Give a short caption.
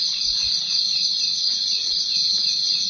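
Night-time insect chorus.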